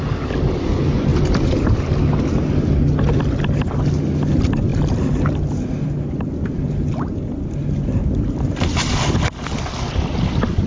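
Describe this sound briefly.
Water slapping and splashing against a sea kayak's hull as it paddles into a powerboat's wake, with wind buffeting on the microphone and many short knocks from the chop.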